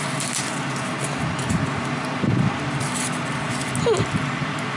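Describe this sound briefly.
A plastic mailer crinkles loudly for a moment as it is pushed aside. Faint rustles, taps and clicks follow as a small cardboard package is handled and a box cutter is brought to it.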